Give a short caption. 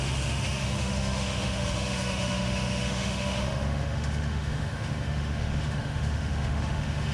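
Allis-Chalmers tractor engine running steadily while belt-driving a sawmill from its pulley.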